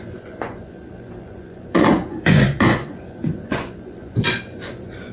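Slow cooker's glass lid lifted off and set down: a few sharp knocks and clatters about one and a half to two and a half seconds in, then a few lighter clicks as a spoon and china plate are handled.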